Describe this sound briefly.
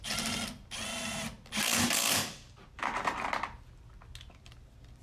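Cordless power driver running bolts into the aluminium case cover of a Nissan RE0F09B (JF010E) CVT transmission.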